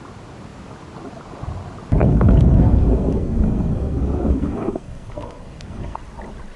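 Water rushing and churning over an action camera as it goes from the surface under the sea during a duck-dive, starting suddenly about two seconds in and lasting about three seconds. Faint underwater crackling clicks follow.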